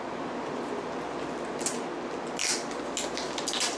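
CD packaging being handled and opened by hand: a plastic crinkling rustle about two and a half seconds in, then a quick run of short clicks and crackles.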